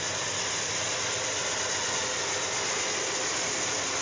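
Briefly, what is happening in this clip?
A diesel locomotive's multi-note air horn sounds three blasts for a grade crossing.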